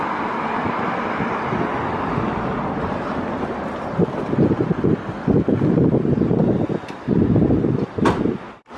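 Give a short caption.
Wind buffeting the microphone in irregular gusts over steady street traffic noise.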